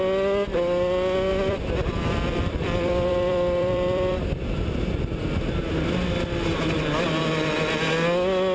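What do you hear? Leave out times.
Shifter kart's Honda CR125 two-stroke single-cylinder engine at race pace, its pitch climbing and snapping down at each quick upshift. It pulls through the gears in three runs, easing off between them.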